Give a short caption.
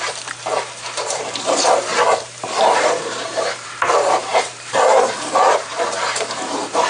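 Wooden spoon stirring and scraping a thick cream-cheese and green chili sauce around a nonstick electric skillet, in repeated uneven strokes.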